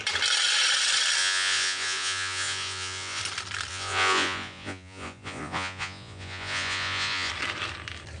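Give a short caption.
Soaked dried peas being washed by hand in a steel bowl: water pouring and splashing, with peas and steel dishes clinking and rattling on and off.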